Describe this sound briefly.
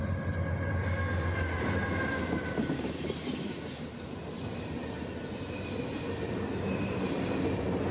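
Diesel freight locomotive sounding its multi-tone horn with its engine running as it approaches and passes.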